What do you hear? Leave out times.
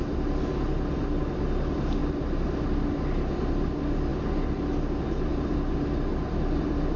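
MAN 12.240 single-deck bus with ZF automatic gearbox, heard from inside the rear of the passenger saloon while driving.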